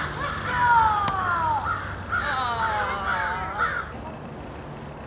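Air rushing out of the neck of an inflated party balloon as it is released, giving a rasping squeal whose pitch slides and falls. It comes in two stretches and cuts off about three and a half seconds in, once the balloon is empty.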